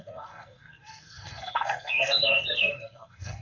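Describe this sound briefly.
A bird chirping.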